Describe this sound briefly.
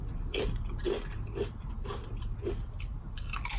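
Tortilla chips being bitten and chewed close to the microphone.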